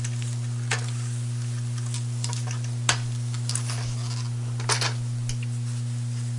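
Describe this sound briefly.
Steady low electrical hum with a handful of faint clicks and taps as an iron and fabric are handled on a pressing mat.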